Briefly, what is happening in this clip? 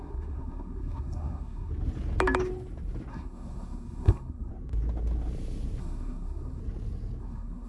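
Camper van driving slowly, its engine and road rumble heard from inside the cab.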